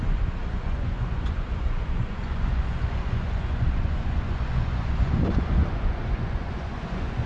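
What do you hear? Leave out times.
Wind rumbling on the action camera's microphone over a steady wash of surf.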